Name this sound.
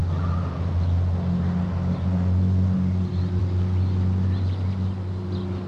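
car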